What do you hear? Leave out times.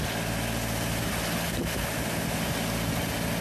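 Small boat's motor running steadily, a constant low drone, with a few brief knocks against the hull or gear.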